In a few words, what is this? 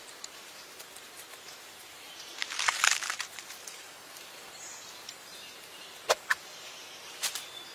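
ambience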